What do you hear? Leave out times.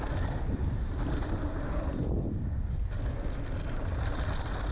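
Mountain bike descending a dirt jump trail at speed: a steady rush of tyres on hard-packed dirt and gravel with the bike rattling.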